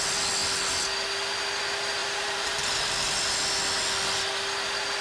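Handheld power tool running steadily with a constant whine, and two stretches of harsher, hissier noise as it bears on the work: one at the start and one from about three to four and a half seconds in.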